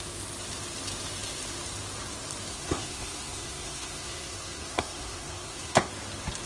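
Onions, ginger and garlic sizzling steadily in oil in a nonstick pan, with a few sharp knocks as flaked fish is scraped off a steel plate into the pan, the loudest about five and a half seconds in.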